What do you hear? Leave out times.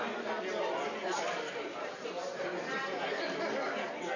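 Many people talking at once in a large hall: overlapping chatter with no single voice standing out.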